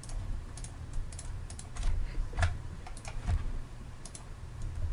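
Irregular clicking of a computer mouse and keyboard, some clicks in quick pairs, over a faint low hum.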